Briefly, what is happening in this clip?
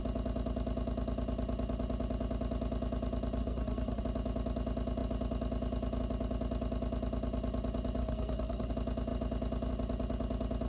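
Loud pump driving the water flow through the ink tube, running steadily and heard from very close inside its enclosure: a constant low hum with a fast, even buzz.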